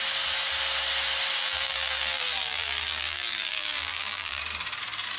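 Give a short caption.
Electric angle grinder with a flap disc grinding the braking face of a steel brake rotor to roughen its glaze: a loud, steady rasp over the motor's whine.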